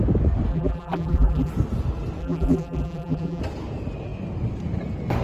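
Wind buffeting the microphone over the low rumble of city street traffic, with faint thin tones drifting above. Near the end the sound changes at once to a steadier low traffic hum.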